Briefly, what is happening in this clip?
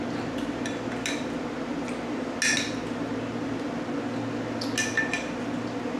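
A few sharp clinks of a spoon against a glass dish and plate while seafood is handled.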